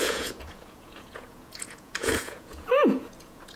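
Mouth noises of eating instant ramen noodles: two noisy slurps of a mouthful, the first starting right away and the second about two seconds in. They are followed by a short, loud vocal "mm"-like sound that drops sharply in pitch, an eater's reaction to the taste.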